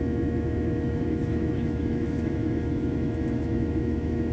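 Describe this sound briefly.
Steady noise inside a jet airliner's cabin: the engines and air system run at an even level, with several steady whining tones over the rush.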